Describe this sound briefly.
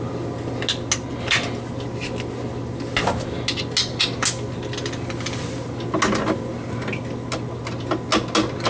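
Irregular clicks and light taps from hand work on an electrical outlet: a screwdriver, wire and a duplex outlet on its metal cover plate being handled while the ground wire is fastened.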